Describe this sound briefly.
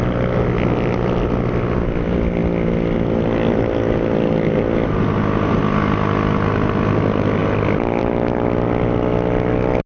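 Honda CG Fan 150's single-cylinder four-stroke engine running under way through a Torbal Racing aftermarket exhaust.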